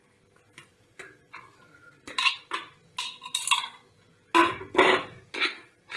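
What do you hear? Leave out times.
Ripe plums crushed between the fingers in a plastic bowl.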